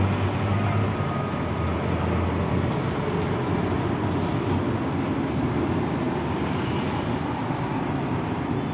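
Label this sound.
vehicle noise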